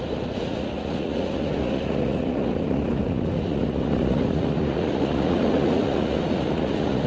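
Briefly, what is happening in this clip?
Off-road vehicle's engine running at a steady pace while riding a dirt trail, under a constant rush of wind noise.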